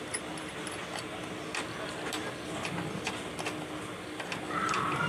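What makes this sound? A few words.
nut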